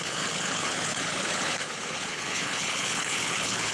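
P-40 Warhawk fighter's liquid-cooled V-12 engine and propeller in flight, a steady drone that dips slightly about two seconds in.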